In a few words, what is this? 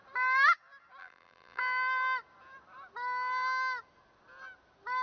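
goose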